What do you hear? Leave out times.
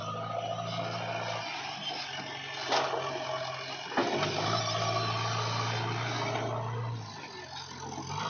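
JCB 3DX backhoe loader's diesel engine running under load, its pitch stepping up and down as the loader arm works.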